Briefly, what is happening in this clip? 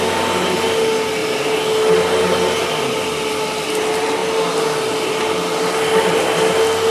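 Hoover bagless upright vacuum cleaner running with a steady motor whine, its sound wavering as it is pushed back and forth over a rug.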